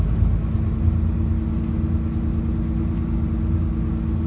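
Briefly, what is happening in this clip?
Diesel engine of an ADL Enviro 400 double-decker bus heard from inside the passenger saloon: idling steadily at a stop.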